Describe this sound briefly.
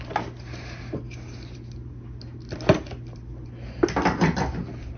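Utility knife slitting the tape seals on a cardboard box, with scattered scrapes and clicks of blade and cardboard.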